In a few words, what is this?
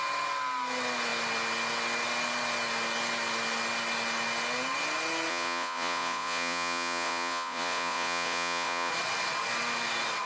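router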